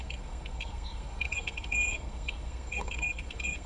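Multimeter continuity tester beeping in short, broken chirps as the probes make and break contact, with one longer beep about two seconds in: the beeps signal continuity through a freshly spliced wiring-harness wire. A steady low rumble sits underneath.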